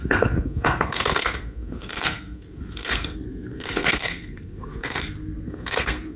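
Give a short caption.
Border Collie chewing a dried pig ear, the stiff treat crunching and tearing in its teeth.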